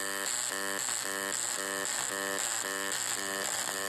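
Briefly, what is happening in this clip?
Steady machine hum.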